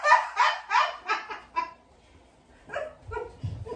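A person bursting into laughter: a rising whoop, then a quick run of 'ha-ha' laughs that trails off after about two seconds. Faint voices follow.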